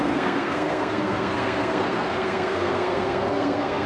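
Several race truck engines running steadily together as they circle the track, a continuous drone with no sharp events.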